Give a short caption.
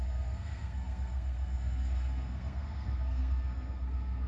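Rear distributed-power diesel locomotives of a freight train, an EMD SD70M and an SD70ACE, passing and moving away with their cars. Their deep, steady rumble slowly fades.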